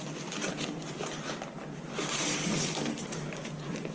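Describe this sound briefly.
Crinkling and rustling of tape being wrapped and pressed by hand around the joint of corrugated plastic ventilation ducts, with a few sharper crackles.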